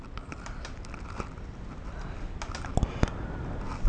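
Light scattered clicks at a computer as a slideshow is advanced, with a couple of sharper clicks about three seconds in and a short burst of rustling noise near the end.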